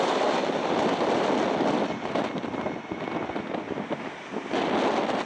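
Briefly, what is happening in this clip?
Jet engines of a Boeing 767-300 airliner on final approach, flying past.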